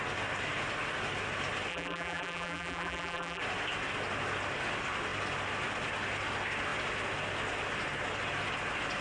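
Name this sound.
water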